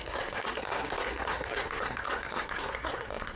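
Audience applauding: dense clapping that starts suddenly and stops near the end.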